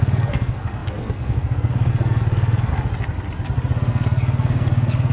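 A small engine running steadily, a low, fast-pulsing drone, with faint market chatter behind it.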